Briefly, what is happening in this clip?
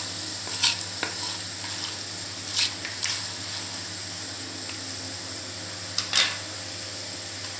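Whole spices (fennel seeds, bay leaf, cinnamon, star anise, cloves and cardamom) are sizzling in hot oil in a terracotta clay pot with a steady hiss.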